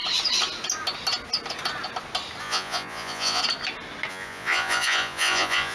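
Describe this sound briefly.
Wheel nuts being undone from a car's alloy wheel by hand and with the wheel brace: a run of small metallic clicks and clinks.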